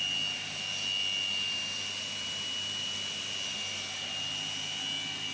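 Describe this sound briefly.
Pratt & Whitney JT8D turbofan on a Boeing 737-200 being dry motored by its air starter, with no fuel.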